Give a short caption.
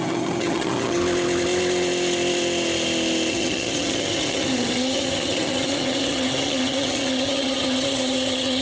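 Diesel pickup truck engine held at full throttle under heavy load while pulling a weight sled, its pitch sagging and wavering as the sled bogs it down.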